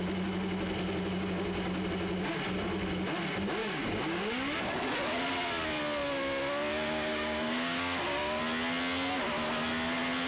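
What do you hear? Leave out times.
GP2 racing car's Mecachrome V8, heard onboard at full volume.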